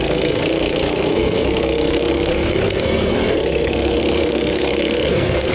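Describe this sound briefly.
Go-kart engine running hard under the driver, its pitch rising and falling over and over as the throttle is opened on the straights and eased for the corners.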